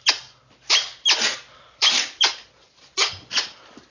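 Short, high squeaks that fall steeply in pitch, coming in evenly spaced pairs about once a second.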